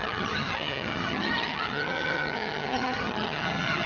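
Basketball arena sound during live play: a ball dribbled on the hardwood court amid a steady mix of crowd and player voices.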